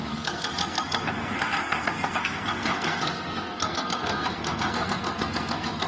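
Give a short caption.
Diesel engine of a Zoomlion ZE370E crawler excavator running steadily as the machine loads rock.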